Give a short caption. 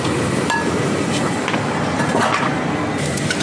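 Busy restaurant kitchen at work: a steady mechanical roar with scattered clinks and knocks of pans, utensils and dishes, and some sizzling from the cooking.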